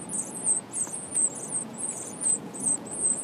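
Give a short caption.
Northern cardinal nestlings calling from the nest.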